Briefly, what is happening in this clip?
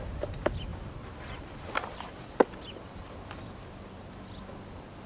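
Several sharp clicks and taps from handling binoculars and a chest harness as the binoculars are raised.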